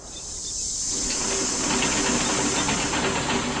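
A steady hiss that fades in over the first second or two and then holds, with faint tones and light ticks beneath it.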